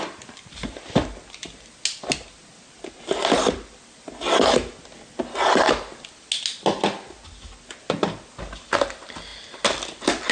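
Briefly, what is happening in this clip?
Plastic wrap being torn and crumpled and foil trading-card packs crinkling as a sealed box of Panini Select baseball cards is opened and its packs taken out.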